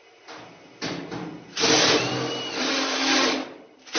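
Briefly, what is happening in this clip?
Cordless drill running in several short bursts, backing screws out of the stove's sheet-metal casing.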